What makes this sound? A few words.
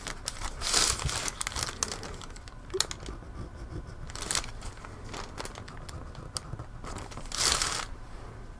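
masking tape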